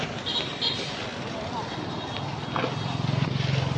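Small motorbike engine running, with a steady low note that gets louder about halfway through.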